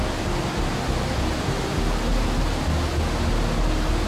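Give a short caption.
Steady hiss-like rushing noise.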